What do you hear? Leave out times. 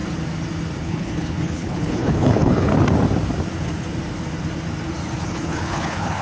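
Cab interior of a new BS6 Ashok Leyland Ecomet truck under way: the diesel engine's steady drone mixed with road noise.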